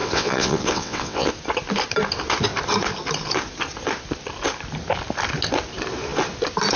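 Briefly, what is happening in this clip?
Close-miked chewing of a mouthful of bibimbap and green onion kimchi, with many quick wet mouth clicks.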